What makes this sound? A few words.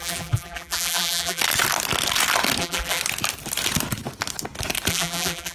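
card pack wrapper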